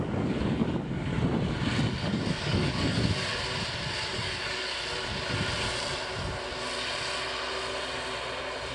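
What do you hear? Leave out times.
Kubota M5140 tractor's diesel engine running steadily under load while it drives a CM165 drum mower through standing hay.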